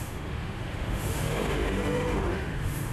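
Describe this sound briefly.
Busy city street traffic: a steady rumble of passing cars and motorbikes.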